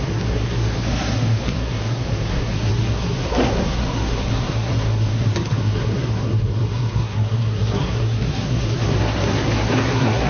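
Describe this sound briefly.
Heard from inside a moving car in heavy rain: a steady low engine and road drone under the hiss of tyres on a wet, partly flooded road and rain on the car.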